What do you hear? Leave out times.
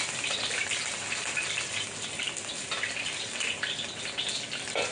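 Battered enoki mushrooms deep-frying in hot oil in a stainless steel wok: a steady sizzle.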